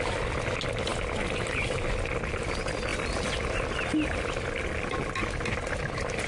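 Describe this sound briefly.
Fish curry simmering and bubbling in a metal pot over a wood fire, a steady low bubbling with a few short sharp clicks scattered through it.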